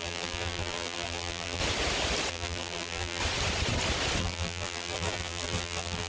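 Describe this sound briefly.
Heavy rain falling steadily on grass and tree leaves, an even hiss of countless drops, with a low, uneven wind rumble on the microphone.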